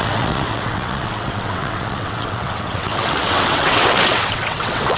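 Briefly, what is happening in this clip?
Small waves washing in on a shallow sandy shore.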